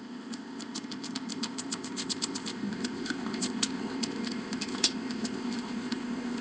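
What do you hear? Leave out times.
Press striking a gold blank into a coin die.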